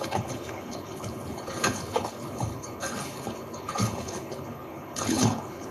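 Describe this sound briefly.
Light kitchen clatter of utensils being handled: faint scattered clicks and knocks.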